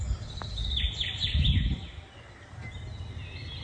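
Small birds chirping, with a quick run of about four descending chirps about a second in, over a steady low rumble.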